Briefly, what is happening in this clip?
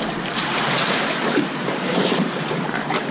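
Light wind and gently moving water around a small open boat.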